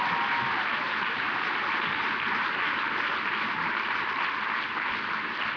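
Large audience applauding, a dense, steady clapping that eases off slightly toward the end.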